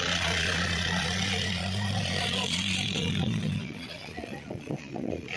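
A motor engine running with a steady low hum, along with a hiss, which stops fairly abruptly about three and a half seconds in.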